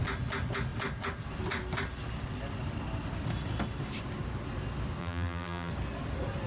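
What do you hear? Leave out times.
Knife chopping onion and green capsicum on a steel counter.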